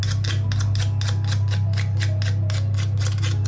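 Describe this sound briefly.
Whole nutmeg rasped over a small metal grater in quick, repeated scraping strokes, over a steady low hum.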